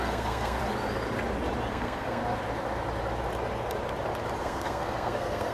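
Tour coach's engine idling at close range, a steady low hum with no change in pitch.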